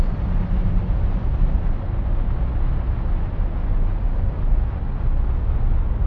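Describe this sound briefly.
Steady urban road traffic noise with a heavy low rumble and a constant hiss.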